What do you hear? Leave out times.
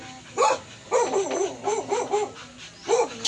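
Dog barking and yelping in quick runs of yaps, several bouts with short pauses between.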